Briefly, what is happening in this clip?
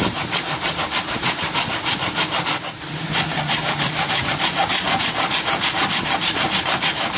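A hand-held saw blade cutting into the willow at the shoulder of a cricket bat in quick back-and-forth strokes, cutting out the broken handle stub. The strokes stop briefly a few times.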